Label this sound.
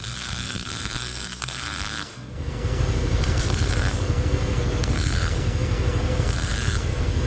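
MIG welder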